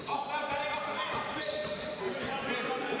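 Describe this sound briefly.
Basketball bouncing on a sports hall floor amid players' indistinct shouts, all echoing in the large hall.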